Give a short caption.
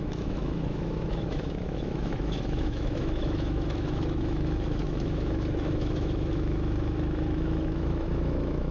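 Aveta Ranger Max motorcycle engine running as it is ridden.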